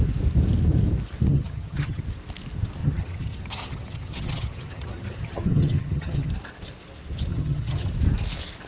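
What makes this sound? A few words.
wind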